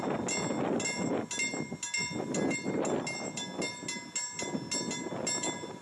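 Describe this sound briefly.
Level crossing warning bell ringing steadily in an even, repeating rhythm while the barriers lower for an approaching freight train. Swells of low rumbling noise rise and fall underneath it.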